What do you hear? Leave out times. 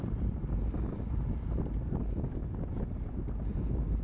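Wind buffeting the microphone of a fast-moving camera: a loud, steady low rumble with no breaks.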